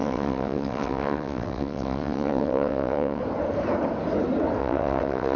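Twin Saturn AL-31FP turbofans of a Sukhoi Su-30MKM fighter heard from the ground as it manoeuvres overhead: a loud, steady jet noise that swells slightly about halfway through.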